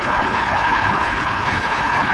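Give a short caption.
Train running along the track at speed: a steady rolling noise with a constant high whine.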